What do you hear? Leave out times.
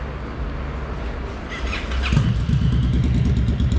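Street traffic rumbling.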